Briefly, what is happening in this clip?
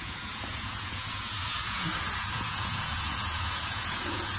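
Water hissing steadily as it jets out of a small leak in a pressurised plastic water pipe, held at high pressure by a hand test pump while a leak-sealing chemical works on the hole.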